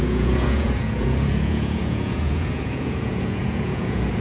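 Steady low engine rumble, like a motor vehicle running at idle.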